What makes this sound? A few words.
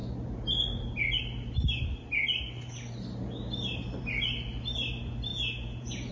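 bird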